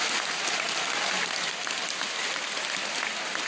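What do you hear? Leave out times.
Large crowd applauding: many hands clapping at once, a dense scatter of sharp claps over a steady crowd murmur.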